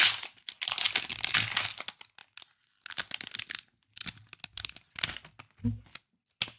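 Foil trading-card pack wrapper crinkling as it is handled and crumpled by hand: a long stretch of dense crackling, then shorter separate crinkles.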